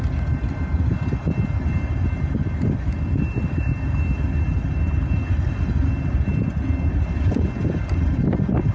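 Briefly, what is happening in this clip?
Coal train led by a CP GE ES44AC diesel-electric locomotive approaching slowly as it slows to a stop.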